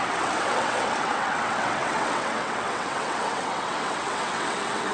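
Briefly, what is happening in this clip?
Steady road traffic noise on a city street.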